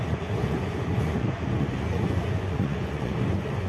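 Express passenger train running at speed, heard from on board the coach: a steady, loud rumble of the carriage and its wheels on the rails.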